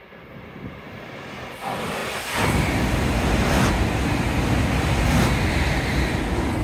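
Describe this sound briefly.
E5 series Hayabusa Shinkansen passing at high speed just below.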